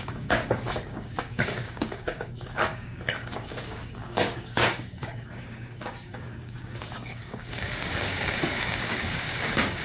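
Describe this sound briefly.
Handling noise: scattered sharp clicks and taps over a low steady hum.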